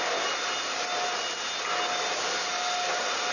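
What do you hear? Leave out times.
Alfawise AR182BLDC cordless stick vacuum running steadily with its powered brush head on a tiled floor, sucking up scattered rice: a constant high motor whine over the rush of air.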